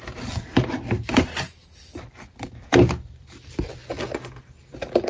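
Clear plastic sleeve pages of a ring binder being handled, with a few light taps. The binder's cover is shut with one loud thump about two and a half seconds in, followed by a sharp click.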